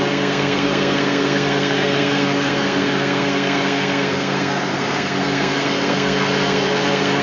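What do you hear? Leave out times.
Quicksilver ultralight's two-stroke engine and pusher propeller running steadily in flight, with wind rushing past the open airframe.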